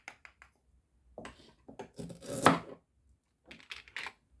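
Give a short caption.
Plastic toy kitchen pieces (play bread slices, toy toaster, plate) being handled: scattered light clicks and taps.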